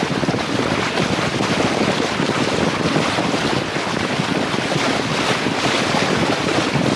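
Wind buffeting the microphone in uneven gusts over the steady rush of water along the hull of a Lancer 25 sailboat under sail.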